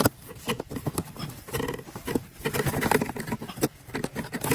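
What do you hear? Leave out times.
Irregular plastic clicks, knocks and rustling as gloved hands handle the cabin air filter housing and its clip on a 2015 Nissan Dualis.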